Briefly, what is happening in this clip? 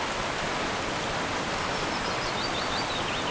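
A fast stream rushing over rocks, a steady hiss of white water.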